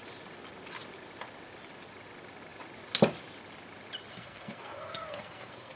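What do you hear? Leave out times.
Two kittens scuffling in a wicker basket: faint scratching and light knocks.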